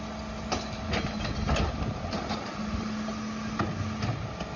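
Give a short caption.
Mack LEU rear-loader garbage truck's diesel engine idling with a steady hum. Plastic recycling carts are tipped by hand into the rear hopper.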